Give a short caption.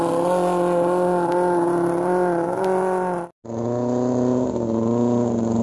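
Racing longtail boat engines running hard as the boats speed past, a steady high-revving note over the hiss of spray. The note changes abruptly several times.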